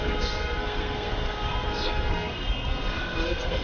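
Many car horns held down together, sounding as one steady chord of tones from a long line of taxis honking in protest, over a low rumble.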